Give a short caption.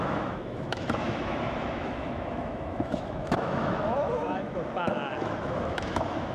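Skateboard wheels rolling on a smooth concrete floor, broken by repeated sharp pops and board-landing slaps as the skater does nose manual nollie flips over and over.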